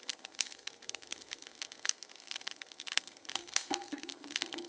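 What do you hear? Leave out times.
Campfire of fatwood, birch bark, feather sticks and thin dry twigs crackling and popping as the kindling catches, in fast irregular snaps.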